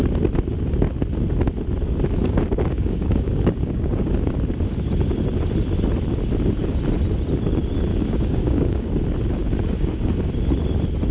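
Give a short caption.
Wind rushing over the microphone in flight under a paraglider: a steady, loud, low rumble of airflow.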